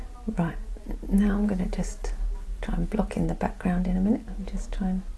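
A woman speaking, in phrases the recogniser did not catch, over a steady low hum.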